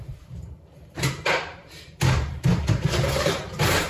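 Kitchen handling noises: a few sharp knocks and crinkling rustles as packets of Lipton onion soup mix and a bowl are handled on the countertop.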